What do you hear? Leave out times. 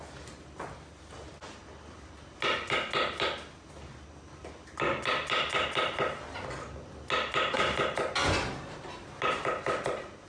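Small knife chopping garlic cloves on a wooden cutting board. A few single knocks come first.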